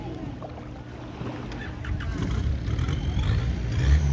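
A boat engine running, a steady low hum that grows louder near the end, with faint voices of people in the water.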